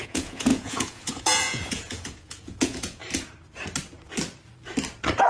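Irregular clicking, clattering and clinking of stainless-steel dog bowls in a raised feeder as a dog noses at them. About one and a half seconds in, one metal bowl is struck and rings out. Near the end comes a short, loud pitched sound.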